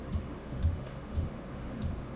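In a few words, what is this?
computer mouse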